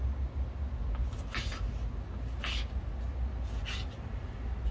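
Kitchen knife cutting tomato on a wooden cutting board: three separate cuts about a second apart, over a steady low hum.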